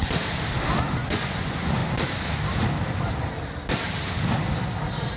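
Aerial firework shells bursting overhead: about six sharp bangs, roughly one a second, over a continuous low rumble and crackle from the display.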